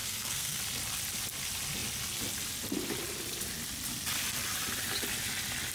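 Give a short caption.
Wallago fish steaks deep-frying in hot oil in a black iron karahi.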